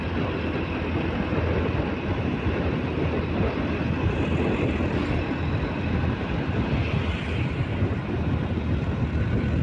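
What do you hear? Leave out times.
Steady, loud rush of wind on the microphone and road noise from a two-wheeler riding at highway speed.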